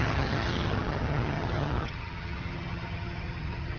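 Road traffic passing, then an abrupt change about one and a half seconds in to a steady, low hum from the Mitsubishi Fuso truck's diesel engine idling close by.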